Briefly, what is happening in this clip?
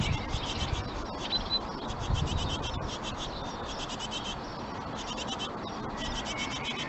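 Great tit nestlings begging.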